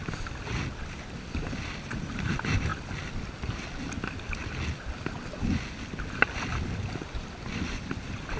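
Double-bladed kayak paddle strokes, the blades dipping and splashing into the water again and again, over wind rumble on the microphone. A sharp tap about six seconds in is the loudest sound.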